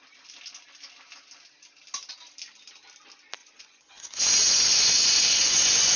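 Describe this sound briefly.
Food frying in hot oil in a metal kadai, with a slotted spoon clinking against the pan as pieces are stirred and lifted out.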